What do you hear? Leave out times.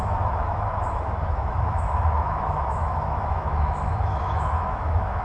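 Outdoor ambience: a steady low hum.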